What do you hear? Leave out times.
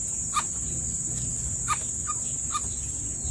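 Outdoor birdsong.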